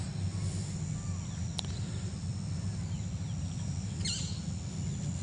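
Outdoor countryside ambience: a steady low rumble with faint bird chirps, one clearer call about three-quarters of the way through.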